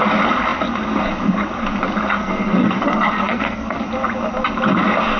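Oyster tongs being worked from a small skiff: scattered clicks and knocks of the tongs and shells over a steady hum and water noise.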